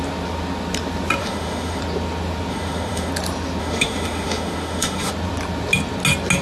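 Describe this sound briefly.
Chewing a mouthful of salad, with a few soft clicks.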